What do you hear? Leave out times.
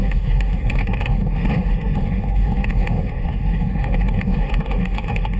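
Mountain bike rolling fast down a rocky dirt trail: a loud, constant low rumble with a dense rattle of jolts as the tyres and frame go over stones, and wind buffeting the microphone.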